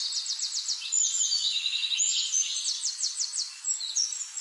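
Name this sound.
bird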